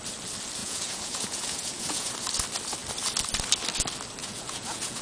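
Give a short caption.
A horse trotting on dry grass.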